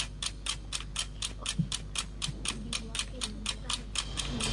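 Clock ticking steadily at about four ticks a second, counting down the time allowed for answering a quiz question. The ticking stops shortly before the end.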